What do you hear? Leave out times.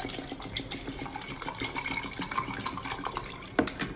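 Coffee poured from a bottle into a glass jar of ice, a steady splashing pour.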